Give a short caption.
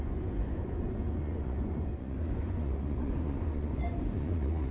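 Freight train of rail tank cars rolling past, a steady loud rumble and rattle of the cars on the track.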